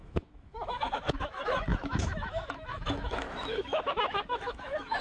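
Young people laughing and chattering, with scattered sharp knocks. After a short near-quiet gap with one knock, the laughing starts about a second in and keeps on.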